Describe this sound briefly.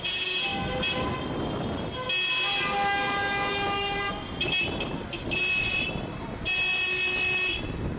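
Many car horns honking over road traffic, in repeated blasts of several pitches at once.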